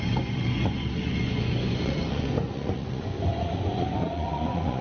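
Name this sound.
tram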